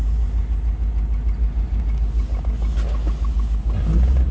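1955 Mercury Montclair's V8 idling, heard from inside the cabin as a steady low rumble, with a few light clicks near the end.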